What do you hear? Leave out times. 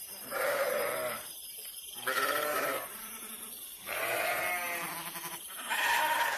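Sheep bleating over and over.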